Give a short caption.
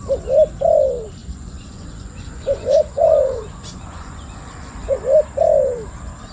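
Spotted doves cooing.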